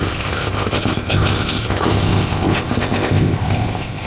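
Irregular rustling with scattered light clicks and knocks.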